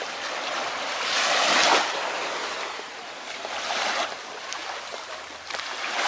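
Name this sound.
waves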